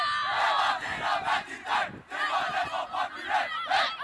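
A football team's players chanting together in a huddle: one long group shout, then rhythmic shouted calls about two or three a second.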